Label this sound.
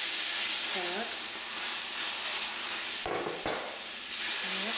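sizzling pan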